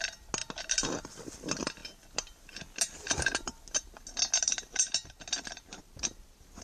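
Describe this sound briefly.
Steel campfire pressure cooker having its lid fitted and its crossbar clamp tightened down.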